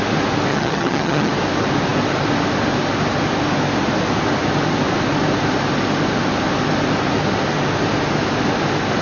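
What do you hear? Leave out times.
Steady hum and rushing noise of an AM class electric multiple unit standing in the platform as it powers up, its auxiliary fans and equipment running with a faint low drone underneath.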